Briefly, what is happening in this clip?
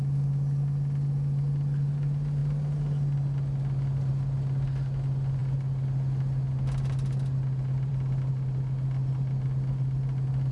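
Car engine droning steadily under way, heard from inside the cabin.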